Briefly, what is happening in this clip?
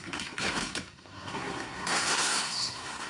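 Dry dog kibble poured from a bag into a stainless steel bowl: a dense rattling clatter of pellets hitting the metal and each other.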